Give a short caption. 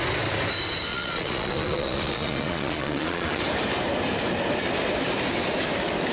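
A diesel locomotive hauling a heavy freight train of hopper wagons approaches and passes.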